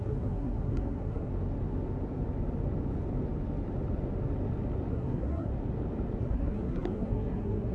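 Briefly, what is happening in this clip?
Steady engine and road noise inside the cabin of a moving car.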